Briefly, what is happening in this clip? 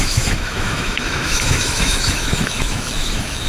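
Wind buffeting the action camera's microphone as an unsteady low rumble, over the hiss of small waves washing onto the sand and rocks, with a few faint clicks.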